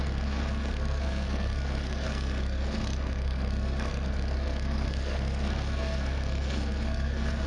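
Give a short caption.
Boat engine running steadily at cruising speed, with water and wind rushing past a fast-moving kayak.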